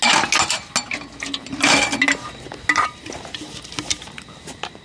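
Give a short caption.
Handling noise from a phone camera being carried and moved about.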